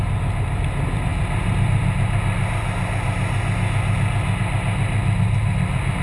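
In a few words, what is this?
engine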